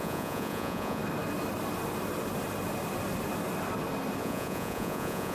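Wide-format UV roll printer running: a steady mechanical whir as the print-head carriage sweeps back and forth across the media, with a thin steady high tone.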